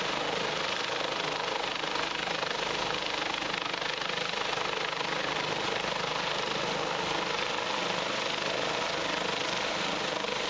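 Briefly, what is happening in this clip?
A medium twin-turbine fire-rescue helicopter hovering overhead during a hoist rescue, with a person hanging below on the cable. Its rotor and turbine engines run steadily, with a thin high whine over the rotor noise.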